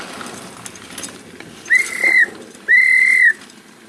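Two short blasts on a whistle, the second slightly longer, each sliding up at the start and dipping at the end.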